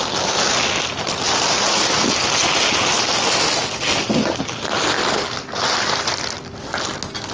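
Clear plastic packaging wrap being handled and crumpled, a continuous crinkling rustle with a few sharper crackles, dying down near the end.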